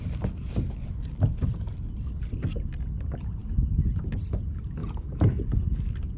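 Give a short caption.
Water lapping against a kayak hull, with many irregular light knocks and clicks over a steady low rumble.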